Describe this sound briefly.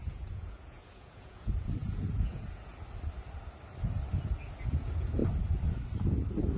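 Outdoor ambience: birds calling with short chirps over a low rumble on the microphone.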